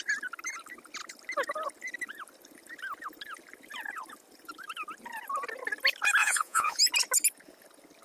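Animal calls: many short rising and falling chirps, with a louder cluster of calls about six to seven seconds in.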